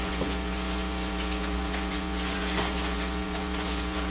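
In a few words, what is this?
mains hum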